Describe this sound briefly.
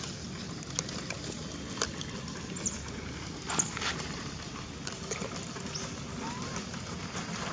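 Outdoor ambience with scattered short, high animal chirps and a few brief squeaky glides spread through it, plus faint clicks.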